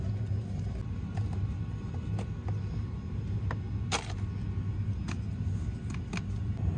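Steady low rumble of an airliner cabin, with a series of short plastic clicks and knocks from a seatback tray table and its latch being handled, the loudest about four seconds in.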